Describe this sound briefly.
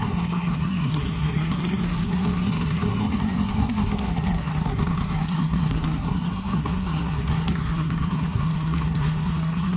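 Twin-turbo Chevy Nova drag car's engine at the starting line.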